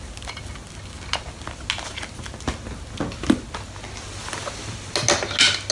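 Scattered small clicks, taps and rustles of a phone and its charger being handled and repositioned, with a quick cluster of louder clicks about four and a half seconds in.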